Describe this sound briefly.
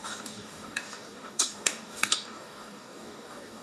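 Steak knife and fork clinking and scraping against a plate while cutting grilled steak.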